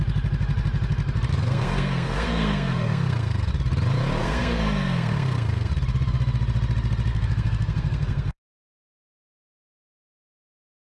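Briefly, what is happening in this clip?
VOGE motorcycle engine idling steadily.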